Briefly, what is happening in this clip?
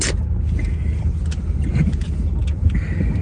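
Steady low hum of a vehicle at rest with its engine running, heard inside the cabin, with scattered small clicks and rustles as food and its packaging are handled.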